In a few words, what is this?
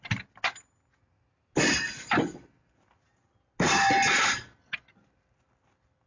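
scrap metal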